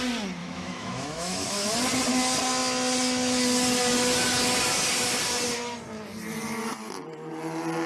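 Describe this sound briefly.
Volkswagen 1.4 TSI turbocharged four-cylinder engine under hard acceleration, its pitch climbing through each gear.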